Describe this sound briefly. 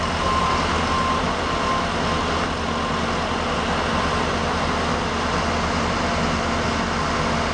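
Heavy truck engine idling with a steady low hum.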